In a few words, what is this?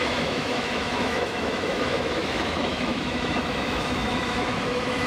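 freight train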